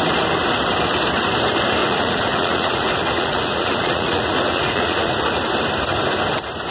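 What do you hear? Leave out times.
Heavy rain pattering steadily, a dense even patter with a few sharper taps scattered through it.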